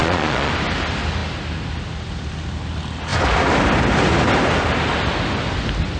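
Small waves breaking on a sandy beach: one surge of surf at the start, then a louder wave crashing in about three seconds in and washing out.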